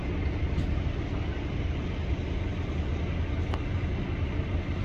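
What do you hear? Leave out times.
Heavy diesel machinery running steadily.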